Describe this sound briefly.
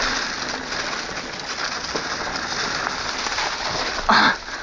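Trek Slash 9.8 mountain bike riding down a dirt trail: an even rushing noise of tyres and riding.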